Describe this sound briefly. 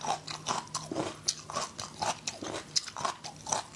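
Crunching and chewing of peeled garlic cloves: crisp bites and wet mouth sounds going on throughout.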